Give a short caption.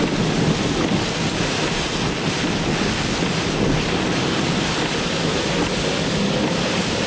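Very high winds, which the driver estimates at about 80 miles an hour, and wind-driven rain beating on a moving car. It is a steady, even rush of noise.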